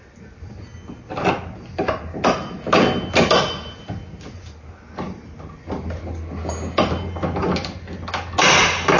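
Short metallic clicks and knocks as the front axle bolt is fitted by hand through the mobility scooter's wheel hub and fork: a run of them about one to three seconds in, then a louder clunk near the end.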